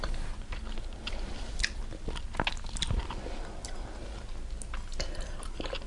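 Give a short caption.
Mini pizza being chewed close to a clip-on microphone: irregular crunching, biting and mouth sounds.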